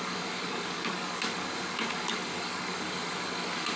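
Six short, sharp clicks, roughly in pairs, as the disc-select buttons on an RCA RS2664 compact stereo's five-disc changer panel are pressed, over a steady low hiss.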